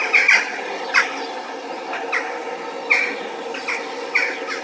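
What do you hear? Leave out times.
Songbirds calling.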